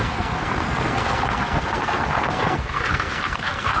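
Wind buffeting the microphone: a steady rumbling rush with no clear tone.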